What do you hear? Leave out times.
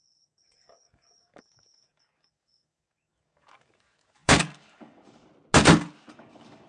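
Shotguns firing at ducks coming in over decoys.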